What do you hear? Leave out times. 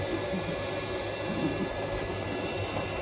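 3D printer running mid-print: cooling fans humming steadily under the whine of the stepper motors, several thin tones that come and go as the head moves.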